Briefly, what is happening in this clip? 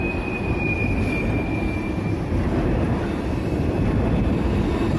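Freight tank cars rolling past close by: a steady rumble of steel wheels on the rail.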